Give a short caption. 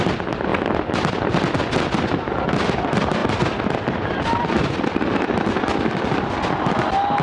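Large fireworks display: a continuous barrage of overlapping bangs and crackling from bursting aerial shells.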